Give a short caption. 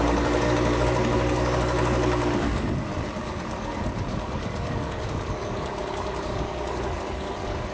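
Tohatsu 3.5 B2 two-stroke outboard motor running while it warms up after a start on choke.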